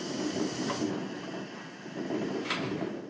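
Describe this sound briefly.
Air-operated sliding doors of a JR Kyushu 415 series electric train opening at a station stop.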